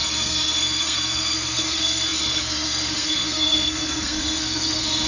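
Milwaukee 18-volt cordless drill running at a steady speed with a high whine as it turns the crank rod of a Coolaroo roller shade, lowering the shade.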